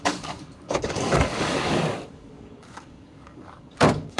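Packs of pegboard panels and boxes being loaded into a pickup truck's ribbed plastic bed liner: a scraping slide about a second in, then two sharp thumps near the end as a box is set down in the bed.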